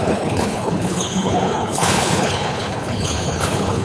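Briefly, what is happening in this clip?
Badminton rackets striking a shuttlecock during a doubles rally.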